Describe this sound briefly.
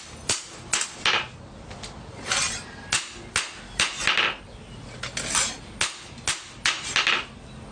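Hand hammer forging a leaf-spring steel knife blade on a steel post anvil.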